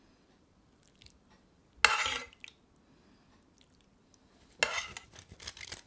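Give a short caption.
Parmesan cheese being grated.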